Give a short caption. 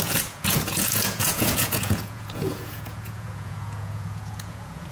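Split spruce root being pulled through stitch holes in birch bark, with the bark crackling and the root scraping.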